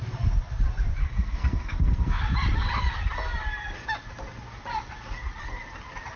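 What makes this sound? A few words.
rooster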